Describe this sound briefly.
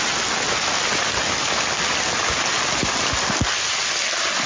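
Steady rain falling on the forest and a nylon tent, an even hiss with a few louder single drops or taps now and then.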